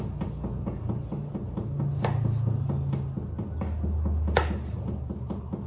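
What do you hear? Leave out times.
Kitchen knife chopping onion on a cutting board: a run of quick, steady taps of the blade.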